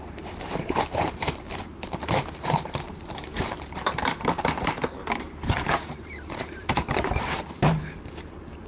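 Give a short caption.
A cardboard toy-train box being handled and opened and the plastic-bagged train cars pulled out.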